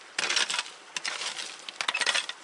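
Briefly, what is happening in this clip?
Short-handled hoe chopping and scraping into stony, gravelly soil, with stones clinking and grating.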